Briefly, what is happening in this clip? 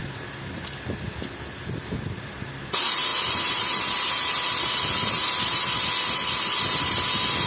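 Compressed-air blow gun.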